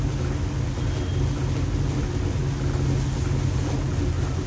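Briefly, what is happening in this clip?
Electric fan running steadily: a low hum under an even rush of air.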